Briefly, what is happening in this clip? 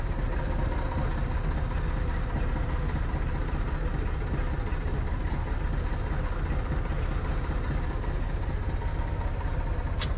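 Massey Ferguson MF 254S tractor's diesel engine idling steadily, with a few sharp metallic clicks as the hitch and linkage of the Fahr KM 20 drum mower are handled.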